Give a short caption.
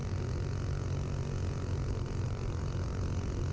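Go-kart's Honda 5.5 hp single-cylinder four-stroke engine running steadily at speed, heard from on board the moving kart.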